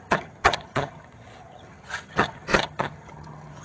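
The door trim panel of a 1985 Toyota Celica Supra being banged into place by hand, its retainer clips seating into the door. About seven sharp knocks: three in the first second, then four more close together about two seconds in.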